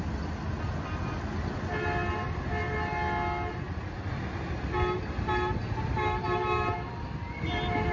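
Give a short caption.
Tractor engines running while horns toot in repeated short blasts.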